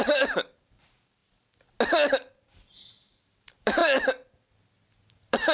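A man deliberately imitating a cough that comes in two paroxysms: four short coughing bursts about two seconds apart, with quiet gaps between them.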